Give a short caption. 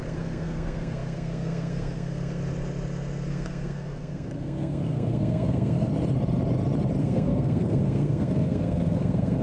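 FKM Falcon X400 motorcycle engine running at a steady speed.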